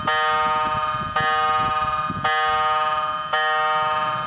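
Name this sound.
crossing bell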